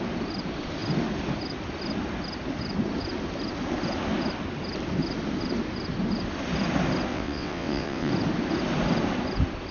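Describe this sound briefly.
Small lake waves washing onto the shore.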